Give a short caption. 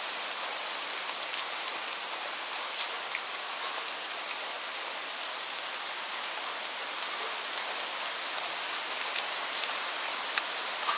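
Light rain falling steadily: an even hiss with many separate drops ticking through it at irregular moments.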